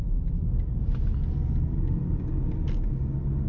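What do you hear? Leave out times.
BMW car heard from inside the cabin: low engine and road rumble at low speed with a regular ticking like a turn signal.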